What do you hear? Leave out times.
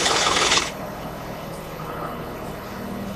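Ford 550 backhoe's diesel engine running just after start-up, its note shifting a few times.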